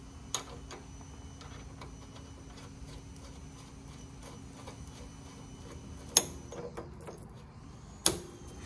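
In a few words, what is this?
suspension parts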